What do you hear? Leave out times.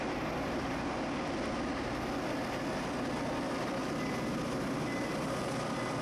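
Diesel freight locomotives working hard up a grade, led by an EMD GP38-2 with its 16-cylinder 645 engine, as they approach. The result is a loud, steady roar.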